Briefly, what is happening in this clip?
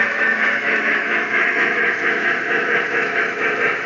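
O gauge Lionel Lionmaster Big Boy 4014 model steam locomotive running along the layout track: a steady, rushing sound that pulses quickly and evenly.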